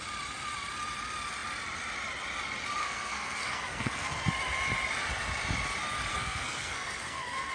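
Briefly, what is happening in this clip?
Traxxas E-Revo RC truck's electric motor and drivetrain whining as it drives and pushes snow with a plow, the pitch wavering with the throttle.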